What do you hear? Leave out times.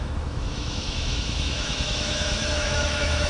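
Leather dry shaving machine running, a steady machine whine with several held tones, as skins are shaved down to thickness.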